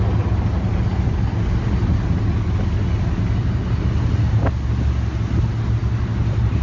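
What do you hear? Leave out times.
Pilot boat's engine running with a steady, loud low rumble, with wind on the microphone and water rushing past the hull.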